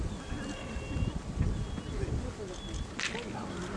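One sharp crack about three seconds in, typical of a protection helper's stick striking a dog as it grips the bite sleeve, over a low murmur of background voices.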